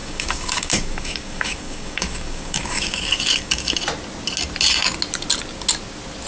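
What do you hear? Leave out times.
Irregular small metal clicks, taps and scrapes as a homemade nail tool works dents out from inside a thin brass lighter shell against an anvil.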